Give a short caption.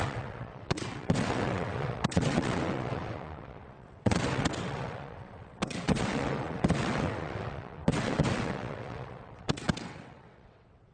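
A rack of 1.75-inch canister salutes firing in sequence.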